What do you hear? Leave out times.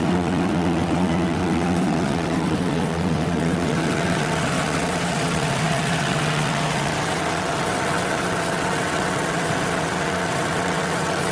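Caterpillar/Olympian G60F3 natural gas generator set running steadily at its constant 1800 rpm governed speed. Its Ford WSG-1068 V10 engine gives a continuous hum under an even rush of fan noise.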